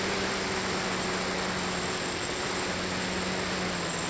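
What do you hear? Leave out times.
Electric motor and propeller of a Flyzone Beaver RC plane running in flight, heard on board with wind rushing past.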